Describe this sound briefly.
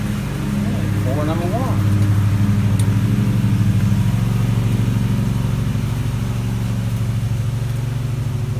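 A steady low mechanical drone, like a running motor.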